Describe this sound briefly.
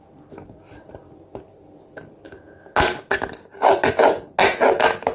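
Craft knife blade piercing and cutting into an empty drinks can.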